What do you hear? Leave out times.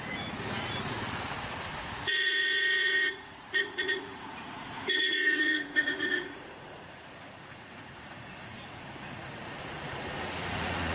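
Heavy goods lorries' diesel engines running at a hairpin bend.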